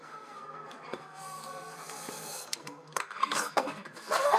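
Young women reacting to the burn of Tapatío hot sauce they have just swallowed: a drawn-out moan, then a flurry of sharp gasps and cries about three seconds in.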